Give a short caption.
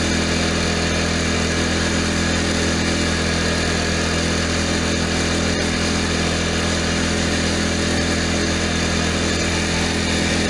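Poulan Pro lawn tractor's engine running steadily at one constant pitch while the tractor drives along.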